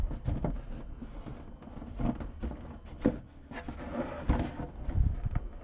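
Handling noise of a hard black plastic casing gripped and turned over close to the microphone: irregular knocks and rubbing, with one sharp click about a third of the way in.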